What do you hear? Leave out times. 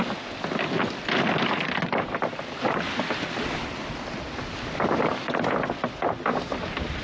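Wind on the microphone and sea washing on a pebble shore.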